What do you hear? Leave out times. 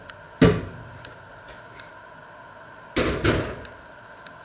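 Kitchen knocks and clatter.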